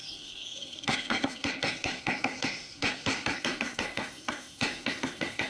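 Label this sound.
pastel stroke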